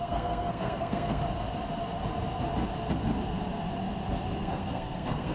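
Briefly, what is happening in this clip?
Commuter electric train running, heard from inside the passenger car: a steady rumble of wheels on rail with repeated clicks over the rail joints.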